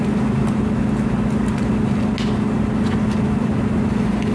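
A steady low mechanical hum with a stack of even tones, unchanging throughout, and one sharp click about two and a half seconds in.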